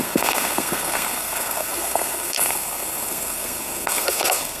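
A few sharp, brief clicks and taps: a pair about half a second in, one in the middle, and three close together near the end, the loudest, over a faint steady hiss.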